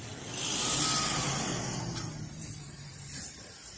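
A road vehicle's engine and tyre noise swelling to a peak about a second in, then fading, as it passes close by on the street.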